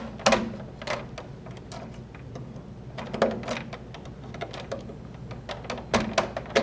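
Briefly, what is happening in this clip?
Small sharp clicks and taps of needle-nose pliers and spade connectors being pushed onto the terminals of a dryer timer, with a few louder snaps scattered through.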